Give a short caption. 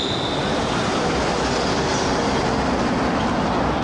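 Outdoor football game sounds: players' voices and the odd ball kick over a steady background din.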